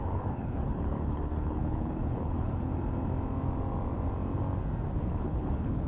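Yamaha XT 600's air-cooled single-cylinder four-stroke engine running steadily, with small shifts in pitch.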